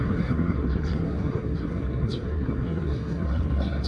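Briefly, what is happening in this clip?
Outdoor city ambience: a steady low rumble of distant traffic, with scattered short, high bird chirps.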